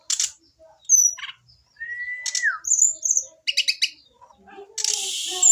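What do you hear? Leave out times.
Caged brown-chested jungle flycatchers (sikatan rimba dada coklat) calling in short, high, irregular chirps and clicks.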